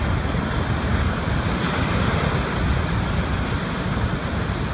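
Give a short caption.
Ocean surf breaking and washing over lava rocks, a steady rushing noise with wind rumbling on the microphone.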